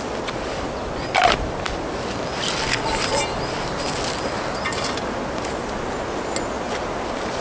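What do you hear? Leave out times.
Mora bushcraft knife shaving curls from a stick on a wooden stump to make feather sticks: a run of short, irregular scraping clicks.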